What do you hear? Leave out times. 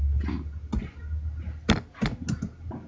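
Typing on a computer keyboard.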